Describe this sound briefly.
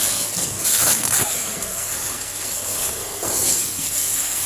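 Cardboard carton and clear plastic film being handled on a steel packing table.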